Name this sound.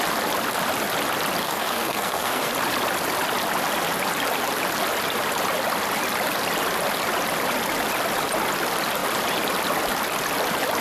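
stream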